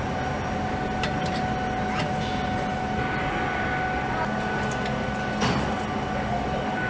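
Assembly-line machinery running with a steady hum and whine. Scattered sharp clicks and knocks come through it, the loudest about five and a half seconds in.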